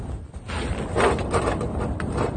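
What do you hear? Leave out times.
Rustling, crinkling and light clicks of small camp gear being handled by hand.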